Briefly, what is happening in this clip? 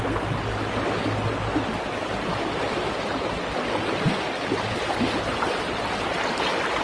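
Shallow stream running steadily over its bed, an even rush of water.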